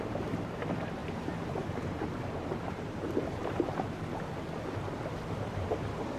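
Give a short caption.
A small boat's engine running steadily under a constant wash of water splashing against the hull and wind on the microphone, with occasional sharper splashes.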